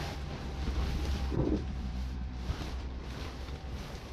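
Steady whir of an inflatable shark costume's built-in blower fan keeping the suit inflated, with soft rustling of the inflated nylon as the wearer moves, and one short louder sound about one and a half seconds in.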